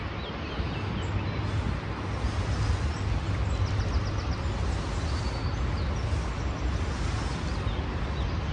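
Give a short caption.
Outdoor ambience.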